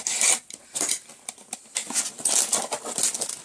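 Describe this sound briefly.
Clear plastic packaging of a Lego set crinkling and crackling as it is handled: the wrapping film and bags of bricks. It comes in irregular stretches with short pauses.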